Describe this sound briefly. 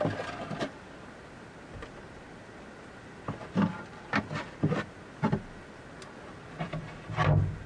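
Things being handled in a wooden storage crate: a scattered series of knocks, clunks and rustles as items are lifted out and set down and the lid is shut.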